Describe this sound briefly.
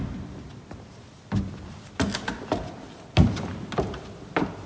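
Footsteps and knocks on wooden steps and a wooden access door: a series of about a dozen irregular thuds.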